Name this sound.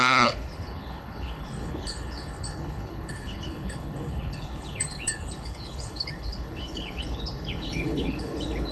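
sheep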